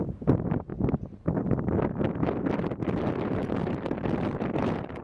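Wind buffeting the camera microphone: a loud, uneven rushing that rises and falls in gusts.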